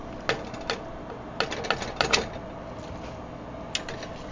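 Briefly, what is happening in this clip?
Clusters of light clicks and taps as a wire-mesh spider strainer knocks against the rims of a steel pot and a stainless steel bowl while boiled shrimp are scooped out and dropped into the bowl.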